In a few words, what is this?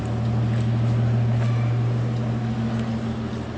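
car engine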